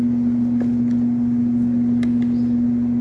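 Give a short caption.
A loud, steady, low hum held at one pitch without a break, with a few faint clicks.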